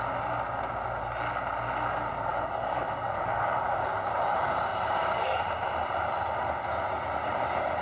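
Mirage Volcano show erupting: a loud, steady, deep rumbling roar as gas-fed flames burst along the top of the artificial volcano, the show's amplified rumble effects mixed with the burning flame jets.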